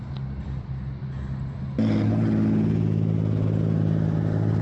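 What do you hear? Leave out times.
Aircraft engines running at an airport, a steady low drone with several humming tones.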